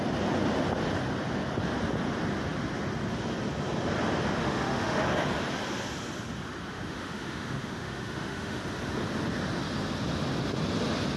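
Ocean surf breaking and washing up a sandy beach in a continuous rush, with wind buffeting the microphone. A wave's wash swells about halfway through, and the surf grows louder near the end.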